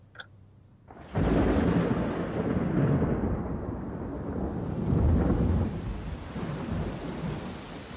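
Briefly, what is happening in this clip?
Three faint clicks.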